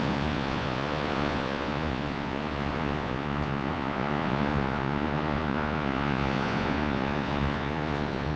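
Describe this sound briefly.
Road traffic: cars driving past on the street, a steady noise of tyres and engines.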